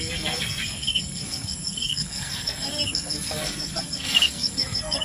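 Insects calling in a steady, fast-pulsing high chirr, with a shorter trill repeating about once a second.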